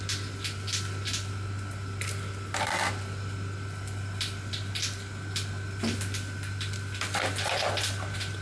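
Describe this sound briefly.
Irregular clicks, taps and rustles of a USB soldering iron's cable and plastic packaging being handled, with the USB plug being pushed into a USB tester, over a steady low electrical hum.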